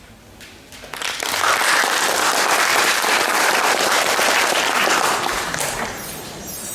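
Audience applauding, starting about half a second in, holding steady for several seconds and then dying away near the end.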